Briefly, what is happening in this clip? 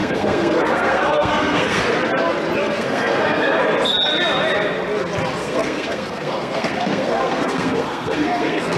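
Indoor futsal game in a large, echoing sports hall: the ball being kicked and bouncing on the hard floor amid players' and spectators' shouts.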